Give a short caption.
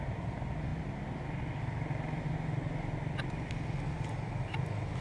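A steady low rumbling noise throughout.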